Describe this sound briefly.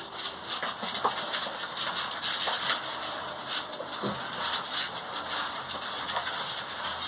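Twenty-day-old puppies' paws and claws scrabbling and pattering on cardboard sheets and concrete, a steady scatter of small ticks and rustles.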